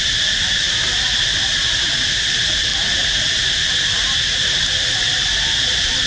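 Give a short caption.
Steady chorus of insects: a continuous high buzzing drone at several pitches that holds unchanged throughout, over a faint low background noise.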